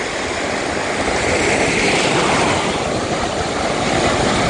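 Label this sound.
sea waves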